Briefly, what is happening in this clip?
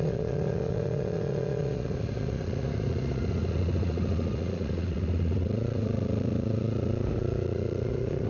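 Yamaha R3's parallel-twin engine running at part throttle, heard from the rider's seat under wind rush.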